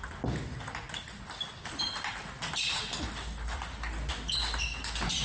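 Table tennis rally: a celluloid-type ball clicking irregularly off bats and table tops, part of it a blocking exchange played with a frictionless anti-spin rubber (Dr. Neubauer ABS 3), with other tables' balls ticking in the background. A stronger dull thump comes about half a second in, and a few short high squeaks come later.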